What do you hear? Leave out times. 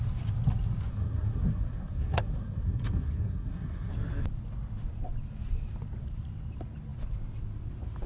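Scattered knocks and clatter of a freshly landed black drum and tackle being handled on a fiberglass boat deck, over a steady low rumble.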